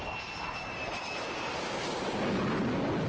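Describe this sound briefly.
Jet noise from F-35C fighters, each with a single turbofan engine, on carrier landing approach.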